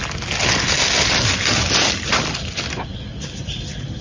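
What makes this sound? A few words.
packaging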